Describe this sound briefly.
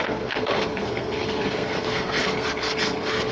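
Freshly opened pack of baseball cards flipped through by hand.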